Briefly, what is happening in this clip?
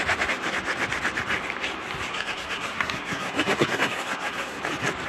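Gloved hands rubbing and brushing right against the microphone.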